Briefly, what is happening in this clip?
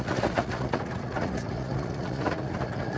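Mitsubishi Lancer Evolution VI rally car's turbocharged four-cylinder engine running hard on a gravel stage, heard from inside the cabin, with the revs rising and falling through the gears. Frequent clicks and knocks come from gravel and the rough road under the car.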